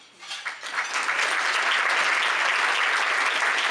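Audience applauding, the clapping swelling about a second in and then holding steady.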